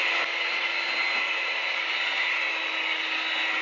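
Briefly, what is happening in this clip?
Electric hand mixer with dough hooks running steadily in a stainless steel bowl, kneading a stiff bread dough, with a high motor whine.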